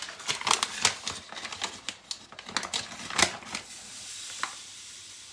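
Sugar being weighed out on a kitchen scale: a run of crackling, rustling handling sounds with a few sharper clicks, then a faint steady hiss for the last couple of seconds.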